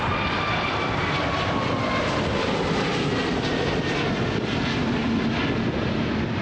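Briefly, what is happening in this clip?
Airbus A320neo's twin turbofan engines at take-off thrust: steady jet noise through the take-off roll and climb-out.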